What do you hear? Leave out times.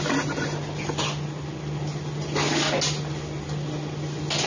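Scattered light knocks and clicks of things being handled.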